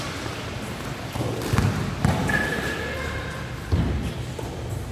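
A basketball thudding on an indoor court floor, about five separate thumps spread over a few seconds, each echoing in a large hall.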